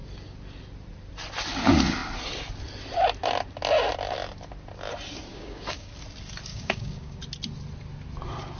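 Hand tools being handled at a car's brake caliper: a dull thump about two seconds in, a few short muffled knocks, then light sharp clicks near the end as a socket on an extension bar is fitted to the caliper bolt.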